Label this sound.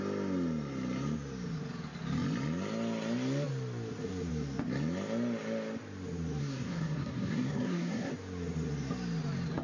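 car engine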